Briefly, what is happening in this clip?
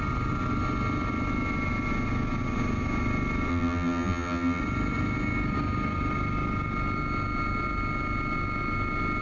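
Helicopter cabin noise in flight: a loud, steady engine and rotor noise with a constant high-pitched whine layered over it.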